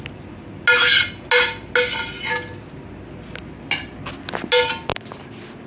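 A metal serving spoon clinking against a stainless steel pan and a plate while dishing out food: four sharp, ringing clinks about half a second apart, then a quicker run of lighter taps and one more clink near the end.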